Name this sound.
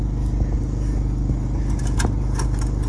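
charcoal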